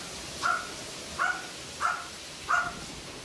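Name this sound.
rain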